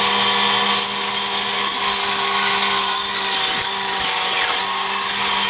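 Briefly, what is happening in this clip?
Large bandsaw running with no load, a steady quiet hum, while the wood is lined up for a cut.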